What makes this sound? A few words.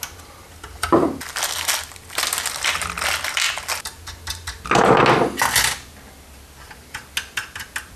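screws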